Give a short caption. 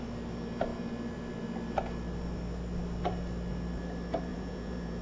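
A chef's knife cutting through laminated croissant dough.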